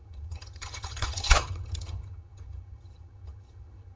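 A foil trading-card pack being torn open by hand: one crinkling rip starting about a second in, loudest in the middle and fading out after about a second and a half.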